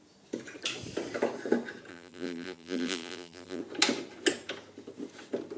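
Small door-handle parts clicking, rattling and knocking against the metal of a BMW E24 door as gloved hands work them into place, in irregular bursts that start about half a second in.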